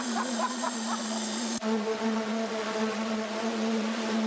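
Concrete-pouring machinery running with a loud, steady hum on one low tone, with a short dip about two seconds in.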